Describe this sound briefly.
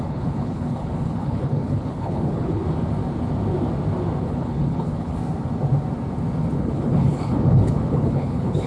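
Steady rumble of a High Speed Train's Mark 3 passenger coach running at speed, heard from inside the cabin, with the wheels running on the rails. A few short sharp clicks cut through.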